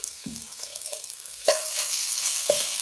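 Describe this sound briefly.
Spices and curry leaves sizzling in hot oil in a frying pan as a slotted steel spatula stirs and scrapes through them, the tempering stage of a potato filling.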